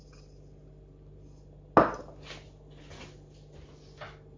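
Kitchenware knocking: a single sharp knock about one and a half seconds in, like a bowl set down on the worktop, followed by a few faint light taps and clicks.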